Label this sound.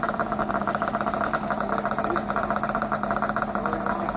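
snowmobile engine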